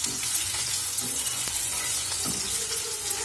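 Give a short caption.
Sliced onions sizzling in a little oil in a nonstick pan, frying toward golden brown, with a spatula scraping and stirring them a few times.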